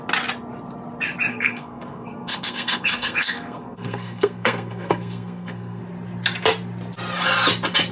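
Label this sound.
power drill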